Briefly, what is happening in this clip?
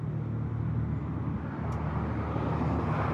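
A car passing on the road.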